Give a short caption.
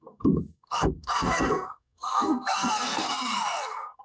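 Plastic trim and its hinge linkage on an Infiniti G37 convertible's top finisher (flapper) panel being pushed up by hand, giving a series of clicks and knocks.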